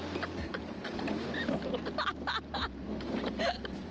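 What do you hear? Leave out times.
Riding in the open bed of a Toyota pickup truck on a rough road: the engine runs steadily while the bed rattles and knocks over bumps, with short bursts of laughter.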